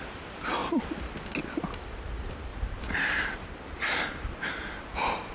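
A person breathing hard and sighing: a short falling voiced sigh about a second in, then several heavy exhales about a second apart.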